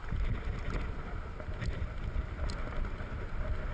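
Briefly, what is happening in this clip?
Surly Krampus mountain bike riding a rough, sandy trail, heard from a camera mounted on the bike: a steady rumble and rattle from the tyres and frame, with wind on the microphone and scattered sharp knocks.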